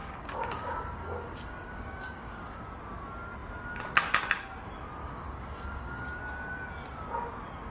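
A siren wailing, its tone slowly rising and falling over and over. Scattered light clicks run along with it, with a sharp cluster of clicks about four seconds in as the loudest sound.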